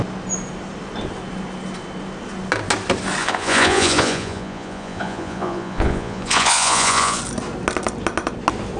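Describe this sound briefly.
A clatter of small hard pieces on metal, as chocolate callets are tipped into a stainless-steel saucepan, set between stretches of steady kitchen-machine hum.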